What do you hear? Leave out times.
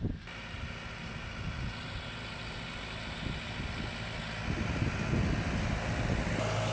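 John Deere 5100R tractor engine running steadily while pulling a Kuhn GA 8830 twin-rotor hay rake through cut grass.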